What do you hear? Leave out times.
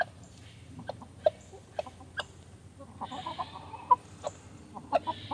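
Backyard chickens clucking in short runs, mixed with scattered sharp ticks of beaks pecking feed from a plastic feeder tray.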